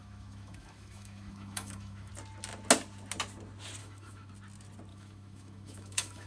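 Puppies and an adult dog scrambling and playing on a raised mesh dog cot: a few sharp knocks and taps, the loudest about two and a half seconds in, over a steady low hum.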